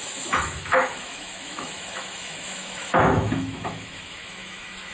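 A few knocks and bumps over a steady high hiss. The sharpest knock comes about a second in, and a louder noisy bump about three seconds in dies away over half a second.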